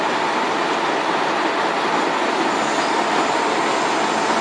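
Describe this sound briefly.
Truck-crane diesel engines running steadily during a heavy lift, a continuous mechanical rumble.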